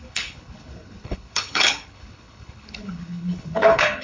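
Wooden silk hand loom being worked: a few separate clacks and knocks as the beater and shuttle move, with quiet gaps between them.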